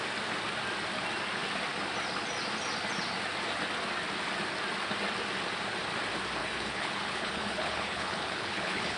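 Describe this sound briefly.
Spring water pouring steadily down a small rocky cascade from a cave mouth into a pool: a constant splashing rush.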